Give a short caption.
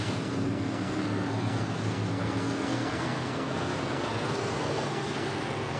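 A pack of dirt-track street stock race cars at racing speed, several engines running hard together and revving up and down in pitch through the turns.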